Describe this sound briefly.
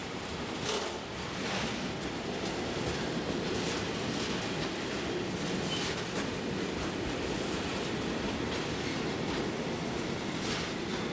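Freight train of rail tank wagons rolling past close by at steady speed, a continuous rumble with the wheels clacking over the rail joints again and again.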